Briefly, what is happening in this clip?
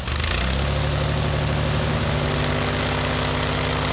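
Airboat engine and propeller running at high throttle, a loud rush of wind over a steady engine drone.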